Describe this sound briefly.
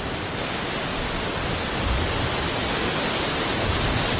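Outdoor wind noise rushing over the microphone, with low buffeting thumps.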